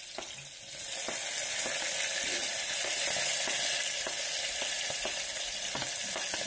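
Green chilies going into hot mustard oil with frying onions: the sizzle jumps up about half a second in and stays loud and steady. A few light knocks of the knife and utensils against the board and pot sound through it.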